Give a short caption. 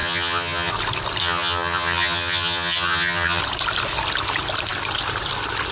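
Water fountain trickling and splashing steadily, an even flow of running water.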